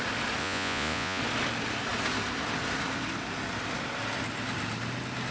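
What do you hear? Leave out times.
Old tractor engines running as a line of vintage tractors drives past, pulling up a slope.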